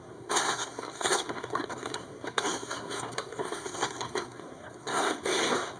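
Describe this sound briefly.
A sharp knife slicing through a sheet of newsprint flyer in a paper-cutting sharpness test: about eight short papery swishes, with the paper rustling as it is held and turned between cuts.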